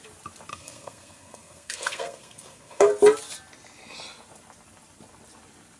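Metal ladle dipping and pouring hot liquid in a cooking pot, with small clinks. A couple of short, high-pitched voice-like calls stand out about three seconds in.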